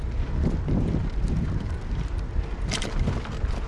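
Wind buffeting the microphone of a GoPro action camera riding along on a moving bicycle, a loud unsteady low rumble, with one sharp click about three seconds in.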